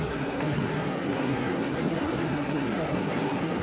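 Steady fan-like hum with an even hiss of room noise.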